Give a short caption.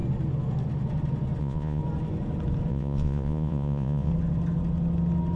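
Inside a 2009 MAN 18.310 HOCL-NL city bus on the move: its MAN E2866 compressed-natural-gas engine running steadily, the engine note shifting as the bus speeds up and slows, with a thin high whine alongside.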